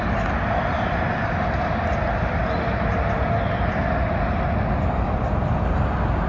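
Steady city hum of distant road traffic: an even, unbroken rumble with no single vehicle standing out.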